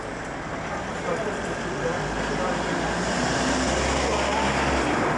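A road vehicle passing close by, its engine rumble and tyre noise swelling to a peak about four and a half seconds in, then falling away.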